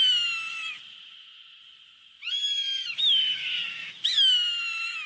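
Hawk screaming: a run of about five shrill calls, most dropping in pitch, the longer ones lasting about a second each.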